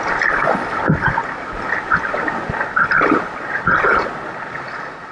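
Water splashing and gurgling against a whitewater kayak's hull as the paddler's hands stroke the water beside the boat, with a few irregular sharper splashes. The sound dies away near the end.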